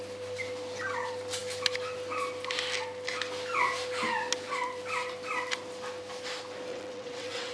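French bulldog puppies whimpering: short, high squeaks that slide down in pitch, one after another, a couple a second, over a steady hum.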